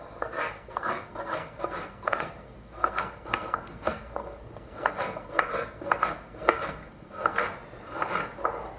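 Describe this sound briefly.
Kitchen knife slicing a carrot into rounds on a wooden cutting board.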